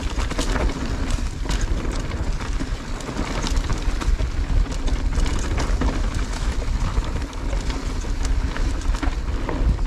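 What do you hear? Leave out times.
Mountain bike descending a dirt trail at speed: continuous wind and rolling rumble on the bike-mounted camera, with frequent rattles and knocks as the bike goes over bumps.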